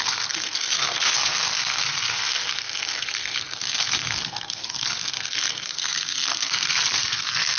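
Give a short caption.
Plastic bag being crumpled and crinkled without pause: a dense crackle of many small crinkles that grows louder and softer by turns.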